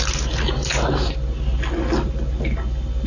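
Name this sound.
chewing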